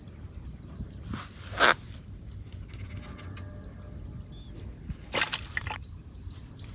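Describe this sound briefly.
Cast net being handled and untangled: soft rustling of the mesh with a few sharp clicks.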